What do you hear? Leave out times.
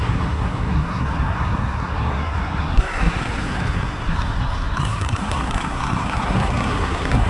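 Bicycle rolling along a path: a steady low rumble from the ride, with wind on the microphone.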